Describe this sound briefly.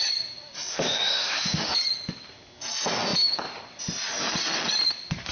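Fireworks going off in quick succession.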